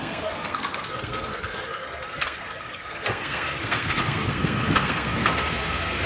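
Passenger train coaches rolling past, a steady rumble of wheels on rail with a thin steady whine, growing louder about halfway through as several sharp clacks of wheels over rail joints come in.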